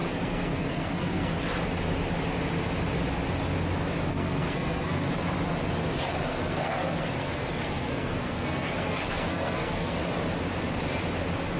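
Steady low machine hum with a constant rumble, from running motor-driven machinery, with a brief knock about six and a half seconds in.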